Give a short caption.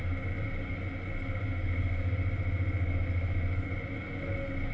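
Wheel loader's diesel engine running steadily, heard from inside the cab as a low drone with a thin, steady high whine above it; the engine's level rises and falls a little as the machine works.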